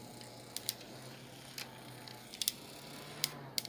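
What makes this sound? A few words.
electric fan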